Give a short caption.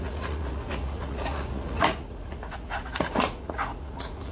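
Metal springform cake pan being handled on a table: scattered sharp clicks and knocks of the pan and its clasp, with light scraping and rubbing between them, over a low steady hum.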